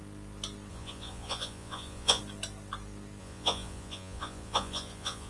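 Computer keyboard keys tapped about a dozen times at an uneven typing pace, faint, over a low steady electrical hum.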